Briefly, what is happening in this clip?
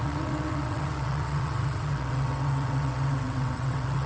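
Gradall excavator's engine running steadily while the machine works its telescoping boom and swings.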